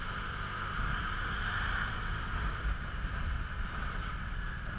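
Motor scooter riding along the road: its engine running steadily, mixed with wind rush on the microphone mounted on the bike.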